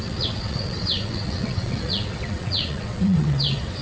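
A small bird repeating a short, high, falling chirp about six times, irregularly spaced, over a steady low background of outdoor noise. A brief low falling sound comes about three seconds in.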